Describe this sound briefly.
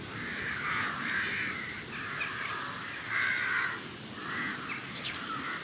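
Crows cawing.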